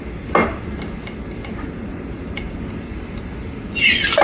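Metal lid lifter prying at the sealed metal lid of a home-canned mason jar. There is a sharp click about half a second in and a few faint ticks, then near the end a brief hiss and a loud pop as the vacuum seal breaks and the lid comes free.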